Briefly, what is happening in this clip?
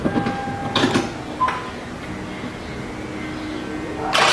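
A Toyota Harrier's four-cylinder engine starting for the first time after a head gasket replacement.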